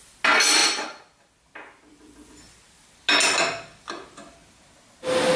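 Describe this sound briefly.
Steel plates clank sharply against a steel welding table as they are set in place: three loud clanks with a few lighter knocks between.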